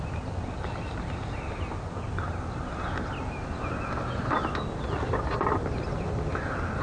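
Steady low outdoor rumble with two short sharp clicks, about four and five seconds in, as the metal-framed landing net holding a carp is handled and hooked onto a hanging dial scale.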